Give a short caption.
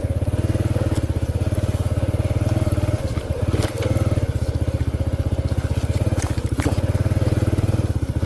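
Honda underbone motorcycle's small single-cylinder four-stroke engine running under throttle as it is ridden slowly over rutted mud.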